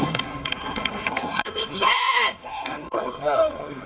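Voices shouting across a soccer pitch, with one long, loud yell whose pitch rises and falls about two seconds in and a shorter shout near the end.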